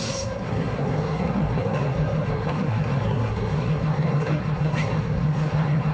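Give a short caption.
Diesel switcher locomotive and its train rumbling over the rails as they move off: a steady low engine drone.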